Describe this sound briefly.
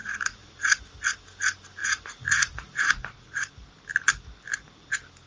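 A pencil being sharpened by hand with a blade.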